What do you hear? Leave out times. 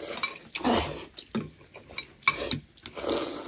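Two people slurping thukpa noodles from bowls.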